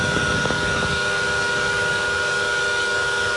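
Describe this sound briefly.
Upright vacuum cleaner running with a steady whine.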